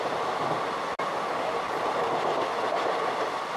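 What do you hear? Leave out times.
Passenger train running at speed, heard from an open coach doorway.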